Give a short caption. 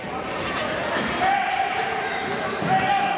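A basketball bouncing on the hardwood floor of a large gym, under the voices of spectators.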